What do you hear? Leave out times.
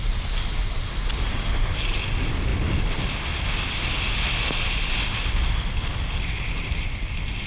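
Speedboat running at speed: a steady engine rumble with water rushing past the hull, and wind buffeting the microphone in a hiss that swells and fades several times.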